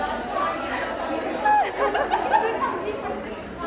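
Chatter of many people talking over one another in a room, with no single voice standing out.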